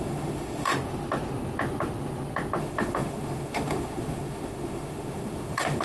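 About a dozen sharp, separate clicks from a laptop being operated. They come singly and in pairs over a few seconds, then three close together near the end.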